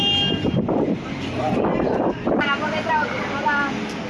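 Outdoor street sound with people talking, opening with a short steady horn-like toot that lasts under a second. About two and a half seconds in, the sound changes abruptly to a quieter background with a string of short chirps.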